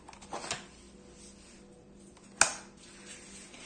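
Handling of a steam cleaner's plastic wand and attachments over quiet room tone: a couple of light knocks about half a second in, then one sharp click about two and a half seconds in.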